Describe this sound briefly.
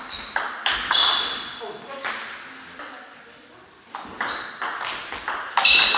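Table tennis ball rallies: quick runs of sharp clicks as the celluloid-type ball hits bats and table, broken by short pauses between points.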